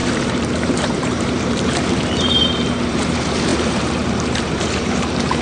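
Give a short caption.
A boat's motor running at a steady drone under the rush and splash of water along the hull as it cruises across a lake.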